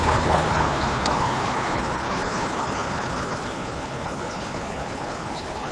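Road traffic noise: a vehicle passing and fading away, leaving a steady hiss, with one sharp click about a second in.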